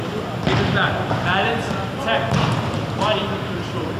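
Two sharp thuds of a soccer ball being struck, about two seconds apart.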